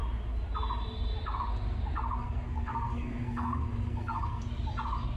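A bird calling over and over: short falling calls with a fast rattling texture, about one and a half a second, over a low steady rumble.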